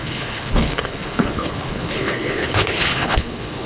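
Light handling noise of a Sony Ericsson W995 phone being picked up from paper: a few soft clicks and taps, the clearest about three and a half seconds in, over a faint steady high-pitched whine.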